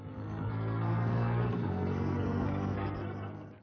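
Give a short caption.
An edited intro.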